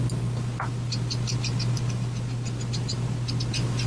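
Brush-tipped marker scratching lightly on cardstock in quick short colouring strokes, several a second, with one brief squeak about a second in, over a steady low electrical hum.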